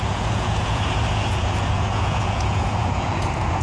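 Steady outdoor background noise, a low rumble with an even hiss over it and no distinct events.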